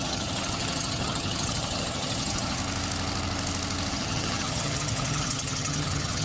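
Pratt & Whitney R-2800 eighteen-cylinder radial engine of an F4U Corsair running at taxi power, with a rapid, even pulsing. Its note shifts slightly about four and a half seconds in.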